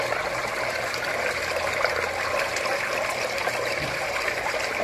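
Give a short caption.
Water running and trickling steadily in an aquaponics fish tank.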